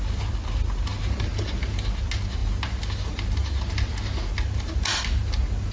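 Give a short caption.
Small screwdriver turning screws into the plastic bottom cover of a TP-Link router: faint scattered ticks and clicks.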